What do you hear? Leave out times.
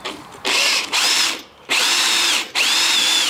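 A cordless drill boring into a softwood block to make a wooden sap tap, in several bursts with the motor whine rising and falling. Earlier there are irregular strokes of hand-tool work on the wood.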